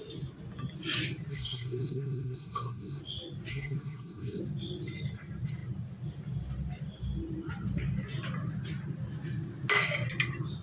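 Crickets chirping steadily in the background, a continuous high-pitched trill, with a second, pulsing insect call running through most of it. A single sharp clink about nine and a half seconds in.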